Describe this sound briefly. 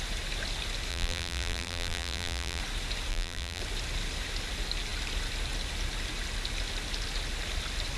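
A small stream running: a faint, steady babble of water.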